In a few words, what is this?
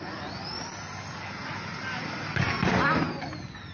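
volleyball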